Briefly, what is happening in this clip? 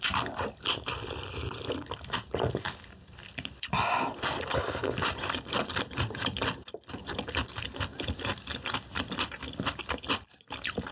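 Close-miked slurping and wet chewing of spoonfuls of cold damselfish mulhoe, raw fish slices in a doenjang soup: dense mouth clicks and smacks, with a few longer slurps.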